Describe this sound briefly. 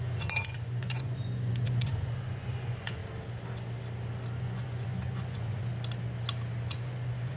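Gasoline chainsaw engine parts and hand tools clinking and tapping as they are handled and fitted into the saw's housing, with scattered sharp clicks over a steady low hum.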